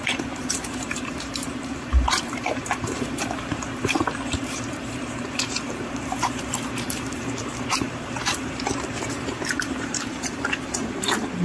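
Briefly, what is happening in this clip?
A dog chewing and licking steamed sweet potato from a person's hand: faint, irregular wet smacks and clicks of its mouth.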